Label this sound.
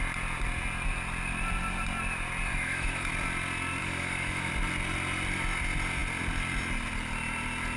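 ATV engine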